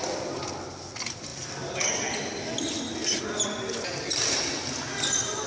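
Badminton rally: rackets strike the shuttlecock several times, roughly a second apart, with short high shoe squeaks on the court floor, echoing in a large sports hall.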